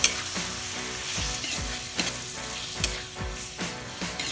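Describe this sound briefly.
Chicken livers sizzling in an aluminium wok while a metal ladle stirs them, clinking and scraping against the pan now and then.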